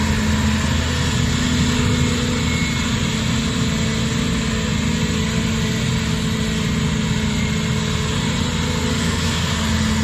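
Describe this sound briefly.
Steady diesel engine drone from a Volvo crawler excavator working beside a ten-wheel dump truck idling as it is loaded.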